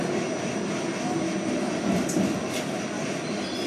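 Westinghouse-Amrail R68 subway car running through the tunnel, heard from inside: a steady rumble of wheels and running gear, with a couple of faint clicks a little over two seconds in.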